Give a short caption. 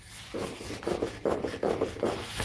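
A Norwex microfibre dust mitt rubbing against blind slats.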